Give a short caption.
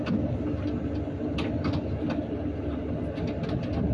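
A vehicle's engine drones steadily as it carries riders along.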